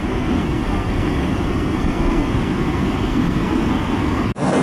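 River current flowing over a shallow, stony bed: a steady rushing of water. About four and a half seconds in it cuts abruptly to a louder, brighter rush.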